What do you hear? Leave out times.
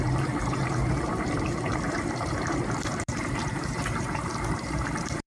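Pot of cabbage broth for borscht boiling steadily, a continuous bubbling hiss.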